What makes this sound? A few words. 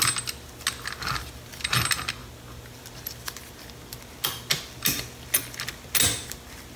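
engine parts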